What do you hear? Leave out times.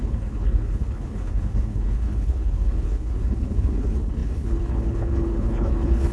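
Steady low rumble of a running vehicle, heard from inside its cabin.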